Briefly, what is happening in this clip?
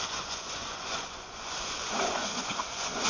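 Dry fallen leaves rustling and crackling as a Weimaraner and a small dog play and burrow in a leaf pile.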